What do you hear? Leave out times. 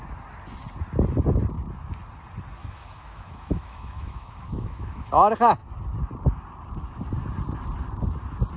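Wind buffeting the microphone in uneven low gusts while a paraglider wing is kited on the ground.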